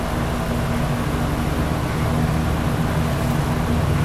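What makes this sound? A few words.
machine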